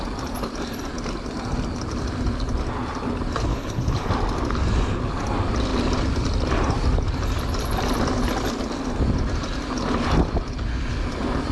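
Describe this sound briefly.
Mountain bike descending a dirt flow trail, heard close up: steady wind rush on the microphone and tyre noise, with the bike rattling and knocking sharply over bumps several times.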